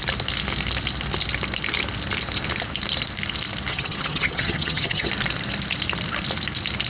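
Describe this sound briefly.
Balloon frogs deep-frying in hot oil in a steel wok: a steady sizzle thick with small crackles and pops.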